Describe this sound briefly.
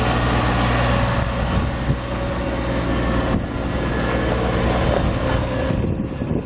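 John Deere LV2210 compact tractor's three-cylinder diesel engine running steadily.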